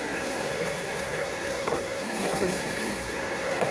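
Steady background machine noise, with two short sharp clicks about two seconds apart as a screwdriver works at a car's door trim panel.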